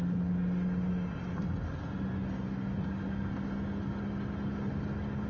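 Steady drone of a moving car heard from inside its cabin: engine and road hum. The hum's pitch wavers about a second in, then settles a little higher.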